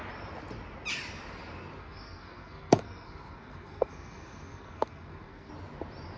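Outdoor ambience with small birds chirping again and again in short high notes. Sharp clicks come about once a second, the loudest a little past two and a half seconds in, with a brief falling swish about a second in.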